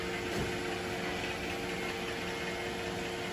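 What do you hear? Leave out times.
Steady mechanical hum of household machinery.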